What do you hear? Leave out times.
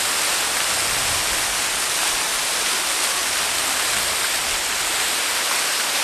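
Water from the Fontana dell'Amenano, a marble fountain, spilling over the rim of its basin in a sheet and splashing steadily.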